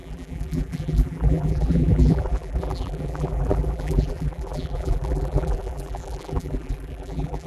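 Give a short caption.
Footsteps on a concrete footpath while two huskies are walked on leads.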